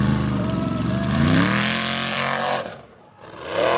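Off-road racing buggy's engine revving hard under load as it climbs a loose sandy slope, its pitch rising and falling. The engine note drops away briefly about three seconds in, then revs up again near the end.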